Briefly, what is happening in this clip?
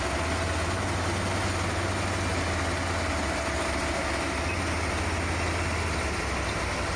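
Deutz-Fahr 36.10 chamomile harvester running steadily as it works the crop, its diesel engine and picking mechanism making a continuous mechanical din.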